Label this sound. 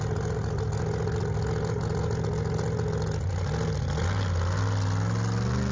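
monster truck engine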